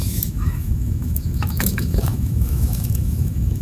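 Small campfire of dry twigs and branches crackling, with scattered sharp snaps and pops, most of them in the first half, over a steady low rumble.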